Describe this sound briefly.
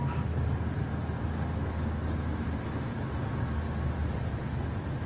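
Tatra T3 tram heard from inside while running: a steady low hum and rolling rail noise.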